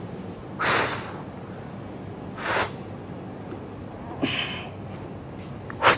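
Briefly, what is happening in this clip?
A man breathing hard under exertion.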